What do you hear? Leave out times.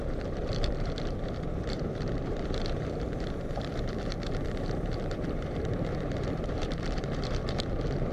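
Steady wind rush on a Contour+ action camera's microphone while riding a road bicycle at speed, with tyre and road noise underneath. It begins abruptly and stays even throughout.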